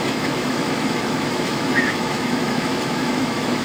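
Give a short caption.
Kitchen knife slicing pork belly on a thick cutting board.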